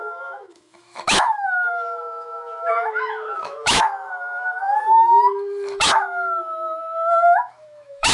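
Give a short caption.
Small dog howling along with another dog: long, wavering howls, two voices overlapping and sliding up and down in pitch.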